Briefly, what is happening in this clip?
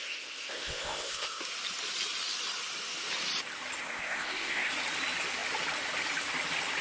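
Small, shallow brook running low, trickling and babbling over rocks.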